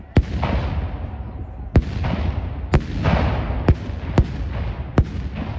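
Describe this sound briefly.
Black-powder muskets and cannon firing.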